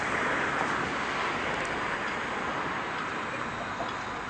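Narrow-gauge steam locomotive moving slowly with a steady hiss of steam, easing off a little toward the end.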